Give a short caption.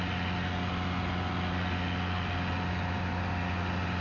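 Cessna 177RG Cardinal's 200 hp Lycoming IO-360 four-cylinder engine and propeller droning steadily at full climb power. A thin steady whine sits above the drone while the retractable landing gear's hydraulic pump runs to raise the gear.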